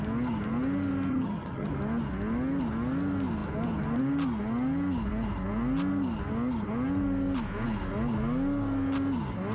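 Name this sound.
snowmobile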